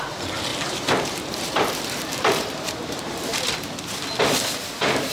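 Hot oil sizzling as battered food deep-fries, a steady hiss, with about six sharp knocks at irregular intervals from cooking utensils.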